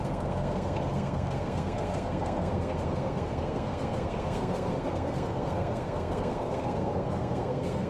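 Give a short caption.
Tram running along its track: a steady rumble of wheels on rails, with a low hum underneath.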